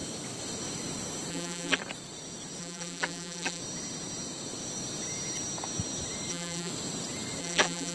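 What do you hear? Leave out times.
A steady, high-pitched chorus of insects droning without a break, with five or so sharp clicks scattered through it.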